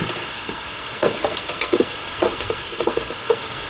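Painting supplies being handled on a tabletop: a scattered series of light clicks and knocks, the loudest about a second in and near the middle.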